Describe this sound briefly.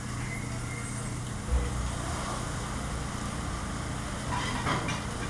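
Steady drone of a commercial kitchen's exhaust hood and gas range, with food sizzling in sauté pans and scattered short clanks of metal pans and utensils.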